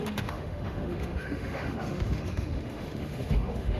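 Pedestrian-street ambience: passers-by talking and walking on cobblestones, with a bird cooing and a short run of sharp ticks in the first half second.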